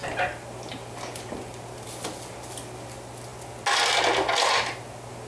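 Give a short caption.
Industrial flatbed sewing machine turned slowly by hand at its handwheel, stitching a curve one stitch at a time: small clicks of the needle and mechanism over a low steady hum.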